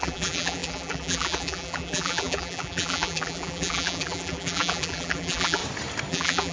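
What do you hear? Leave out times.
WT22 double-wall paper cup machine running at production speed, its rotating turret and forming stations indexing with an even, quick rhythm of sharp mechanical clacks.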